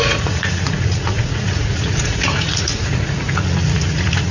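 Batter-dipped bread fritters sizzling as they deep-fry in hot oil in a cast-iron kadai, with a slotted metal spatula clicking and scraping against the pan a few times as the fritters are turned, over a steady low hum.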